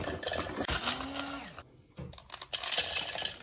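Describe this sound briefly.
Shelled nuts poured into a plastic blender cup, clattering against the plastic.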